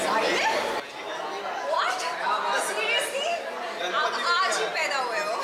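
Chatter of several voices talking over one another, with no clear words. A low background rumble drops away about half a second in.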